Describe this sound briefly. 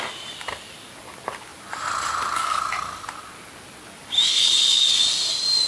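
A woman imitating snoring with her voice, soft and slow.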